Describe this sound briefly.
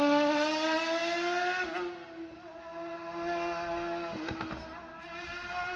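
Hill-climb race car's engine at high revs accelerating hard.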